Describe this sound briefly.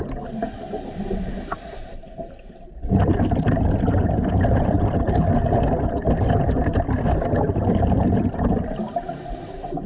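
Scuba diver breathing through a regulator underwater.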